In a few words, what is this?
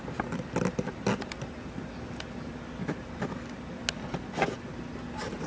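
clicks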